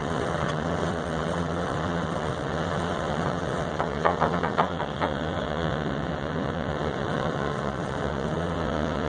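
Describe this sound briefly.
Link-Belt 210 LX hydraulic excavator running.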